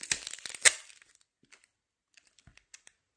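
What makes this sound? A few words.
plastic wrap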